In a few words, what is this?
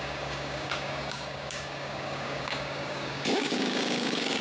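impact wrench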